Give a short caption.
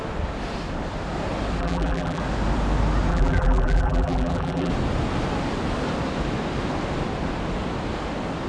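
Sea surf breaking over rocks and washing onto the shore, with wind buffeting the microphone.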